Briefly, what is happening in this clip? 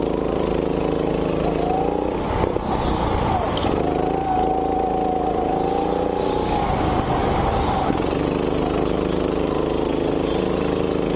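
Go-kart engine heard from on board, its pitch climbing under throttle and falling away again and again through the laps, with short high squeaks now and then.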